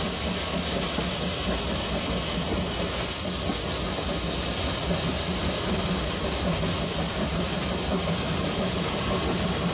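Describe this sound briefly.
Steady loud hiss of steam and running noise from the 1865 Neilson-built A10 steam locomotive, heard close up from its coal tender.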